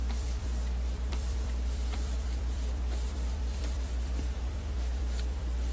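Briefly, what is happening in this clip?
Stylus scratching and tapping in short strokes on a drawing tablet, with a few small clicks, over a steady low electrical hum.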